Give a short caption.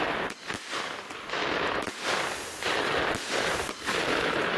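A 25-shot strobe (Blinker) firework battery, the Zena Baldur, firing.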